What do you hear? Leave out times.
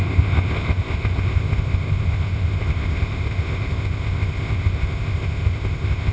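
Aviat Husky's piston engine and propeller running at takeoff power, heard from inside the cockpit: a loud, steady drone through the takeoff roll, lift-off and climb.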